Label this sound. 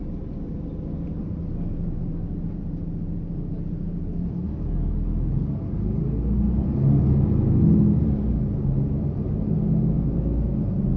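bus engine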